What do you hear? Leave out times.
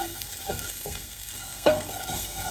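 A slotted spatula scraping and tapping against a nonstick frying pan while pieces of cooked egg and biscuit are pushed about and lifted.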